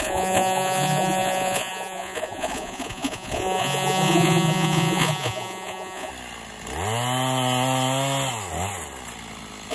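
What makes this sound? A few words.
chainsaw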